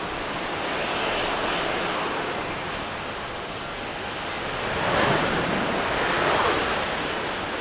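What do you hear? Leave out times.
Twin jet engines of a Hawaiian Airlines Airbus A330-200 just after touchdown, running through the landing roll-out.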